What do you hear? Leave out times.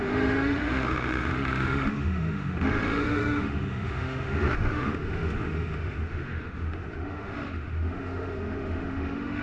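450 production-class racing quad's single-cylinder four-stroke engine revving hard and falling off again and again as the rider shifts and works the throttle through the track, with a low rumble of wind underneath.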